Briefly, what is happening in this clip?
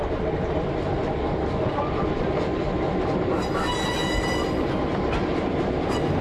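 A slow diesel-hauled train of a passenger coach and locomotives, including an EMD F3A, rolling past close by, its wheels rumbling on the rails.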